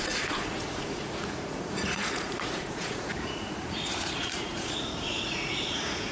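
Light kitchen handling sounds as wet, soft peach slices are laid by hand into a parchment-lined cake tin. There is a sharp knock about two seconds in and faint paper and slice clicks later on, over a steady low hum.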